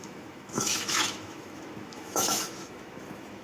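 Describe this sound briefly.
Steel spoon scraping and clinking against a stainless steel bowl as spice-coated boiled potatoes are tossed, in about five short bursts with quieter gaps between.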